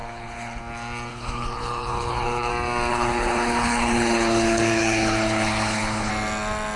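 Giant-scale RC Piper Cub's converted 47cc two-stroke chainsaw engine and propeller running steadily in flight. It grows louder as the plane passes overhead, and its pitch drops slightly as it moves away in the second half.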